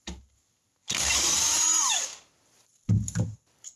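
Cordless impact driver running in one burst of about a second, its motor whine rising and then falling as it spins off an oil pipe fitting on the engine cases. This comes after a couple of light clicks, and near the end there are two low thumps close together as the tool is set down on the towel-covered bench.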